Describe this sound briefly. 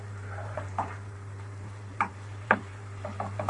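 Wooden spatula stirring a thick onion-tomato masala in a nonstick pan, knocking and scraping against the pan in irregular taps, over a steady low hum.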